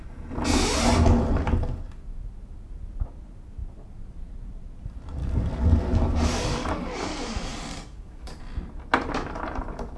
Sound effects > Other mechanisms, engines, machines
An indoors wooden, folding door, opening and closing many times. Recorded with Zoom H2.